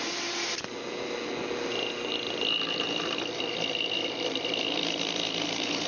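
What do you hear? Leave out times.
Drill press running with a bit cutting a slot in a wooden board: a steady motor hum with the rasp of the bit chewing through the wood, changing abruptly several times.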